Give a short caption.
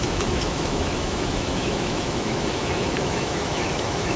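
Acorn woodpecker calling: a few faint short calls.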